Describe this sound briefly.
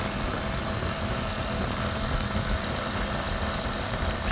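Motorcycle riding at a steady cruising speed: a steady engine hum under road noise and heavy wind rumble on the microphone.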